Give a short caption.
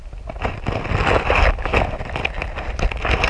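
Shallow lake water splashing and sloshing around a GoPro held at and under the surface.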